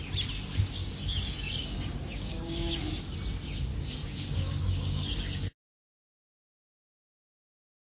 amb - outdoor rooster cows
forest, field-recording, galiza, farm, ambiance, nature, rooster, birds